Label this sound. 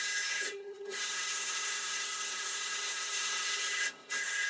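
hair clippers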